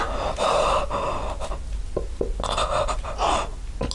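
A woman gasping and breathing heavily through an open mouth full of edible chalk, in two long breaths with a few short crunchy clicks of chewing between them. She is reacting in distress to the chalky taste.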